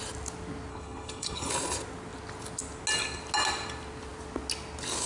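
Metal spoons working on ceramic plates and bowls during a meal: small scrapes and taps, with two sharp ringing clinks about three seconds in, and faint chewing.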